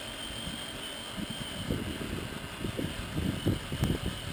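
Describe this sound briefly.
Onboard sound of a Traxxas Summit RC truck driving over a bumpy dirt track: its electric motor and gear drivetrain whine, rising and falling with the throttle, over a rumble of tyres and suspension with irregular knocks.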